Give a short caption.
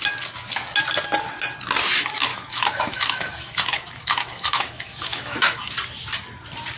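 A dog eating dry kibble from a metal bowl: irregular chewing, with clinks of kibble and muzzle against the bowl.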